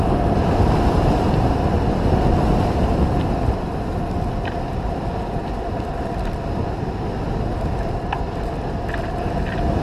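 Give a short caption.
Wind rushing over the camera microphone and mountain bike tyres rolling over a hard-packed dirt road on a fast downhill descent, with a steady hum throughout.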